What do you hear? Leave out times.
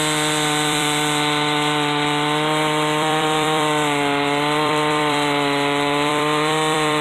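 Chainsaw in a chainsaw mill running at full throttle, ripping a poplar log lengthwise into boards about 1.5 inches thick; under load the engine note wavers slightly.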